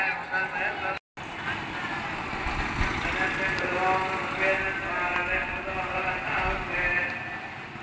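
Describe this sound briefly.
Busy festival street noise: many overlapping voices of a crowd over steady road traffic.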